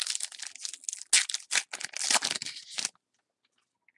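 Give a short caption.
A trading-card pack wrapper being torn open and crinkled.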